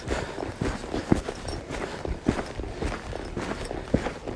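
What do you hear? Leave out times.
Hoofbeats of a horse loping on a soft dirt arena, an even run of muffled thuds.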